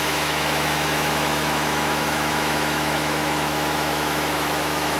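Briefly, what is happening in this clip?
Wood-Mizer LT50 Wide portable sawmill's engine running at a steady speed, with no change in its note.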